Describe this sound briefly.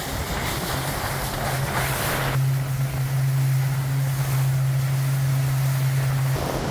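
Engine of a small Olimpic 500 CC motorboat running steadily under way, a steady hum over the rush of water and wind against the hull.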